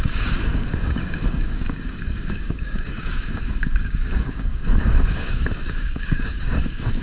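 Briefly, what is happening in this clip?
Skis sliding and scraping over packed snow on a downhill run, with wind rumbling on the microphone.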